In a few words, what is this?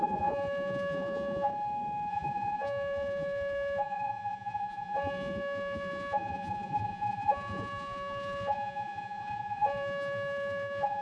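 crossing siren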